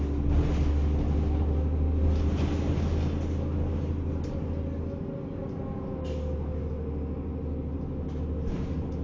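Cummins ISL inline-six diesel engine of a 2005 New Flyer D40LF transit bus running under way with a steady low drone, the engine note dipping briefly about five and a half seconds in before picking up again.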